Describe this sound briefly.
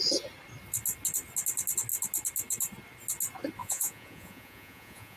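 Clicking at a computer, heard over a video-call microphone: a few scattered clicks.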